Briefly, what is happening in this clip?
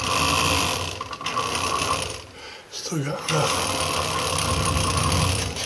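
A Marquette distributor tester spinning a Hudson Jet distributor on its stand, a steady mechanical whine and whirr.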